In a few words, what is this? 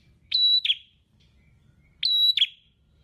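prenjak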